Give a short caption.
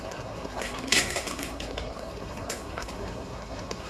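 A pot of stew peas with pigtails and dumplings simmering, bubbling steadily, with a few sharp clicks scattered through.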